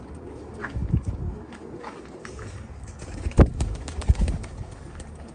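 Domestic pigeons of the kamenkar breed cooing in a wire-mesh loft, with a few loud thumps around the middle.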